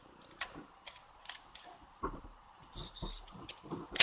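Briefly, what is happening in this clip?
Irregular plastic clicks, knocks and handling rustle as a 35mm film cartridge is fitted into the open back of a Kyocera Samurai Z2 film camera.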